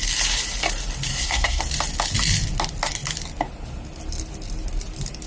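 Diamond-painting drills poured out of a 3D-printed tray's spout into a plastic tray, a quiet rattling hiss for about a second. A scatter of small clicks from stones and plastic trays follows.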